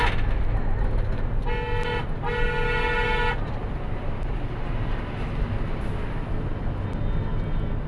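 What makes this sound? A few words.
vehicle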